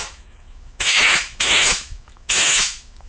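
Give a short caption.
Canned air duster spraying through its extension straw onto a rifle scope lens in a series of short hissing blasts, about eight or nine of them, mostly in quick groups of two or three.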